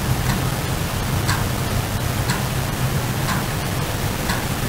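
Fingertips tapping lightly on the eyebrow point in EFT tapping: faint, even taps about two a second.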